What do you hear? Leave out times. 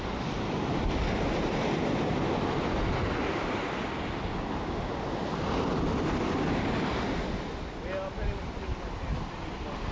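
Ocean waves breaking and washing up a sand beach, the rush swelling and easing several times.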